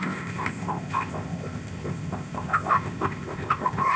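Chickens clucking in short, scattered notes, coming more often in the second half.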